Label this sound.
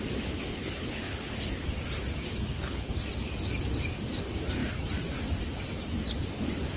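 bird wings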